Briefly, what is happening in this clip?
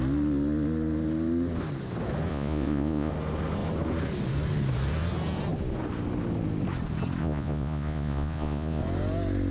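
Motocross dirt bike engine heard close up from the riding camera, revving up and dropping back again and again as the rider accelerates, shifts and backs off through the track's turns.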